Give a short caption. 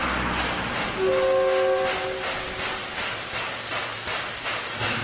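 SY-class 2-8-2 steam locomotive hauling a freight train, its exhaust beating in an even, rapid rhythm, with steam hissing.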